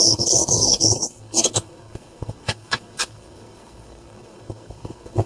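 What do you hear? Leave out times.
A small steel clipper blade is rubbed back and forth on a 4000-grit Norton waterstone under light to medium finger pressure, giving a steady scraping of strokes.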